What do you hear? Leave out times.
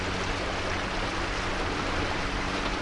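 Outboard motor running steadily at cruising speed, a constant low hum under a steady rushing of water and wind.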